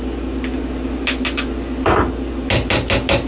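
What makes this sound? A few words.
spoon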